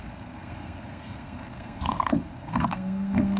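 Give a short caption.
Siberian husky gnawing a raw cow marrow bone, with scattered sharp clicks and cracks of teeth on bone.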